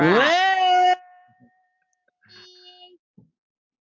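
A man's voice whooping: one loud "ooooh" that sweeps up in pitch and holds for about a second, then trails away, with a short faint held note about two seconds later.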